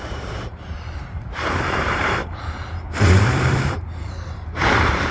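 Three short puffs of breath blown onto the fur of two young rex rabbits, a bit over a second apart, each a soft hiss. The breath parts the fur so that the colour along the full length of the hair shaft can be seen.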